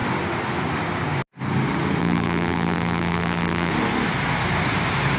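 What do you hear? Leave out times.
Steady background rumble of a busy elevated MRT station.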